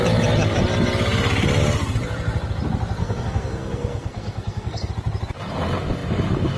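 Motorcycle engines on a dirt track. One bike's engine note rises and falls as it rides off and fades, then another grows louder near the end as it comes through a turn close by.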